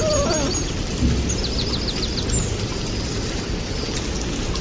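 Outdoor ambience: small birds chirping, with a quick run of trilled notes about one and a half seconds in, over a steady hiss.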